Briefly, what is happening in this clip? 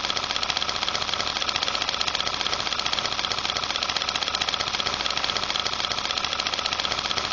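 Cine film projector running: a steady, rapid mechanical clatter of the film being pulled through.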